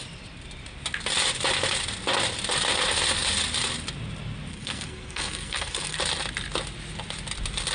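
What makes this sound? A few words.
sand-cement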